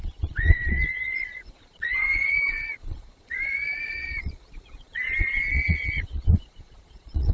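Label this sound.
falcon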